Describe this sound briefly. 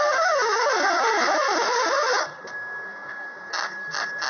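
MIG welder welding a thin steel patch panel on a car's inner wing.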